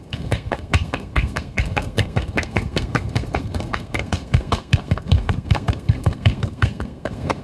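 Hands slapping a ball of atta dough back and forth between the palms to shape a thick hand-made tikkar flatbread: quick, even slaps, about five a second.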